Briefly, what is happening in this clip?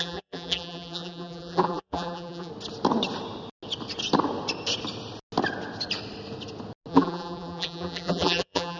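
Tennis rally.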